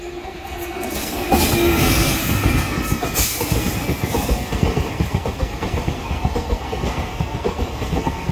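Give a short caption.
Express passenger train hauled by a WAP-1 electric locomotive passing at speed.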